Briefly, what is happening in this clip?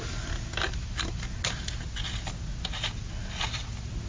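Items being handled and sorted by hand: scattered light clicks and rustles, with a few sharper taps.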